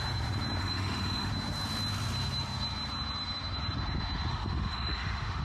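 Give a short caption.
A Jeep Grand Cherokee SUV drives past close by on the road.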